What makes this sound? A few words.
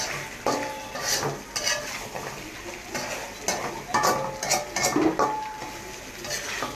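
frying pan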